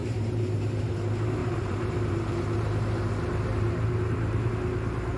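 Motor vehicle engine running steadily: a constant low hum with a steady higher tone over road noise.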